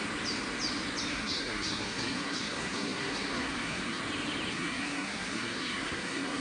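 A bird singing a run of about ten short, high, falling notes, about three a second, over steady outdoor background noise with a low hum.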